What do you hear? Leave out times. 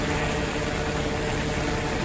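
Paramotor engine and propeller running steadily in flight, a constant hum under the rush of wind.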